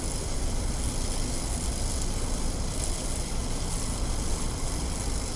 Via Nenni Pietro, Forte dei Marmi LU, Italia - Electric line noise in a wet day
Noise of the electric high-tension line over the school in a wet day, Caranna, Forte dei Marmi, Versilia, Italy
Recorded with a Tascam DR-05 V.2